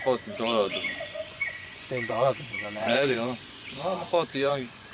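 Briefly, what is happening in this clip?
Men talking in conversation, over steady high chirring of crickets in the background.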